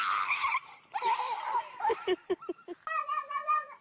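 Animal fight: harsh screeching and hissing, then squealing broken into quick pulses. About two and a half seconds in, a cat gives one drawn-out, yowling cry.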